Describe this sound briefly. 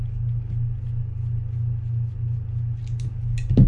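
Small metallic clicks and ticks of a mini screwdriver working tiny screws out of a Penn Spinfisher 5500SSV spinning reel's parts.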